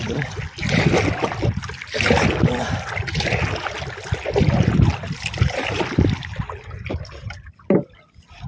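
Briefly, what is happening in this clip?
Uneven rushing and rumbling noise of water and wind around a small outrigger fishing boat, mixed with the rubbing of a hand and arm against the phone.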